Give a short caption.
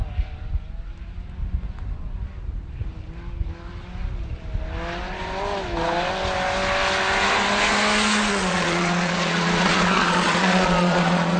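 1400cc rallycross cars racing in a pack, engines revving hard with pitch rising and falling as they accelerate and shift.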